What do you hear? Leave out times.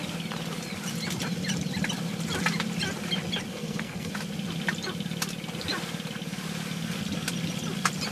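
A lek of sharp-tailed grouse calling and dancing: a dense patter of short clicks and brief calls, with the rattle of displaying males' stamping feet and tail feathers.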